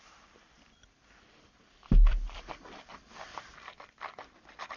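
A tulip-shaped whisky nosing glass set down on the table about two seconds in: one sudden heavy thump. After it comes a string of faint small clicks.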